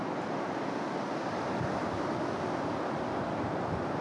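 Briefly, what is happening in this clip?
Storm surf on the Black Sea breaking on a sandy beach.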